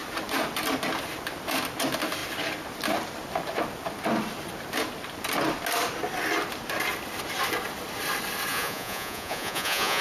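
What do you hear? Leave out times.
Plastic rear case of a Macintosh Classic being worked loose by hand and pulled off the chassis.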